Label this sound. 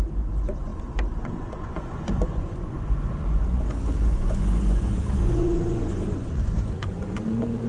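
car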